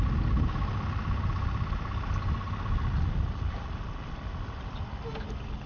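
A fishing boat's motor running steadily: a low uneven rumble, with a thin high whine over it that fades out about three seconds in.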